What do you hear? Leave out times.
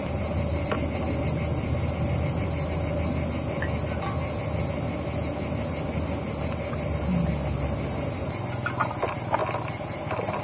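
A steady, high-pitched chorus of insects trilling.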